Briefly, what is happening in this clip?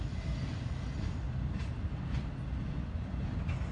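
Freight train rolling past: a steady low rumble with irregular clicks from the wheels.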